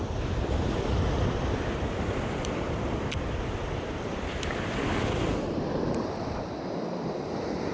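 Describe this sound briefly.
Surf washing up on a sandy beach, with wind buffeting the microphone.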